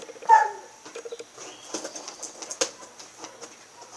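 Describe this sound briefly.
Chickens calling: a string of short squawks and clucks.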